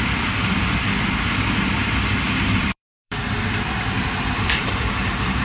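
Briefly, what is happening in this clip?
A metal spoon clinks a few times against a stainless steel pot while spinach is stirred, over a steady background hum.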